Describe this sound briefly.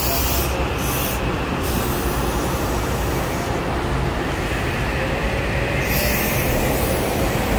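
Metro-North M8 electric multiple-unit commuter train rolling past close by.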